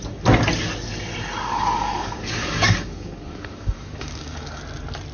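Kitchen tap running into a jug for about two and a half seconds, after two sharp knocks of the jug being handled at the sink.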